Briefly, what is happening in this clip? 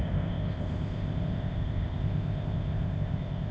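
Steady low hum with a faint hiss over it: constant background noise with no events.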